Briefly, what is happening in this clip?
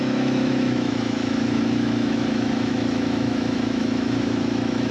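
Side-by-side UTV engine running while driving over snow, its pitch rising and falling with the throttle.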